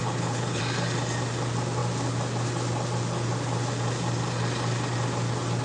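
A steady low hum that holds one pitch throughout, like a running fan or appliance motor, over faint room noise.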